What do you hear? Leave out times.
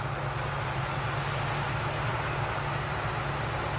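Claas Axion 960 tractor's six-cylinder diesel running steadily under load as it pulls an eight-furrow plough through dry soil.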